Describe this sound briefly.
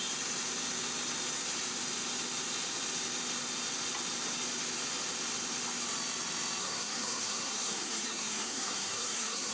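JCB backhoe loader's diesel engine running steadily as the backhoe arm digs.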